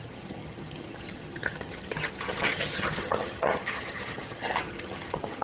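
A picture book being handled and its pages turned: a string of faint paper rustles, crinkles and soft taps, the sharpest about two-thirds of the way in.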